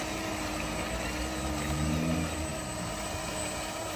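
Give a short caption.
Steady electric whine of radio-controlled construction models' motors and gearboxes.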